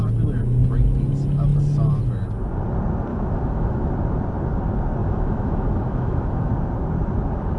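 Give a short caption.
Steady road and engine noise from inside a car driving on a highway.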